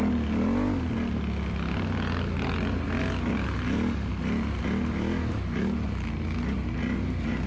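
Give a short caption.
ATV engine running under load off-road. Its revs rise and fall again and again as the throttle is worked.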